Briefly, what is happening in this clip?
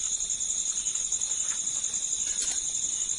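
Steady high-pitched insect chorus, heard throughout. Over it come scattered soft clicks and smacks of eating by hand: fingers mixing rice and chewing fried silkworms, a few sharper clicks standing out.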